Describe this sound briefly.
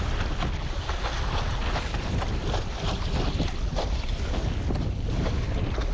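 Wind buffeting the microphone over water lapping and slapping against a windsurf board's hull, with irregular short splashes.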